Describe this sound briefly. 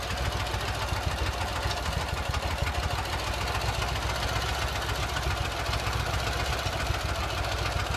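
Harley-Davidson XA's air-cooled flathead opposed-twin engine idling steadily, with a fast, even firing beat.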